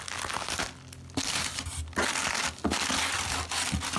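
Bubble wrap and plastic packing material crinkling and rustling as they are handled and pulled out of a cardboard shipping box, in several bursts with a short lull about half a second in.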